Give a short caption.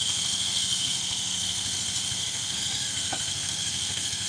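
Large vertical band saw running and ripping a log lengthwise, with a steady high blade whine over the steady mechanical running of the machinery that drives it.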